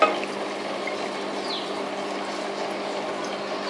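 Electric pump of a three-stage water filter running with a steady hum while filtered water is drawn from the outlet hose into a glass flask. A single sharp click about a quarter second in.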